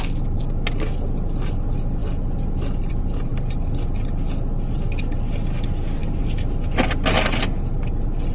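A bite into a crunchy hard taco shell, crackling sharply at the start, then chewing with a second short bout of crunching about seven seconds in.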